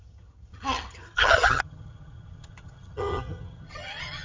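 A car horn toots once, briefly, about three seconds in, heard from inside the car over a steady low rumble. A loud short burst of noise comes about a second in.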